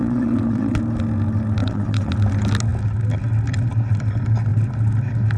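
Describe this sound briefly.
Wind rushing over an action camera's microphone and knobby mountain-bike tyres rolling, with frequent small clicks and rattles from the bike.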